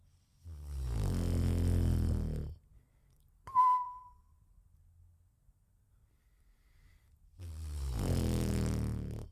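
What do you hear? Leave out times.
Beatboxing into a handheld microphone.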